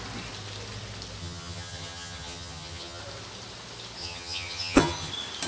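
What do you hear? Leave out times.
Isan fermented pork sausages deep-frying in a wok of hot oil: a steady, fine sizzle, with the sausage skins starting to split.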